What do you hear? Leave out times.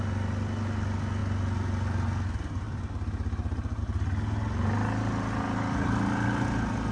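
Off-road vehicle's engine running steadily at low speed.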